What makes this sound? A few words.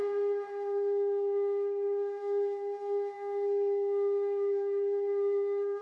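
conch shell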